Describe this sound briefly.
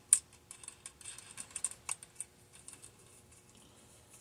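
Irregular light plastic clicks and taps as a yellow cylindrical air filter is handled and seated by hand onto a chainsaw's intake during assembly.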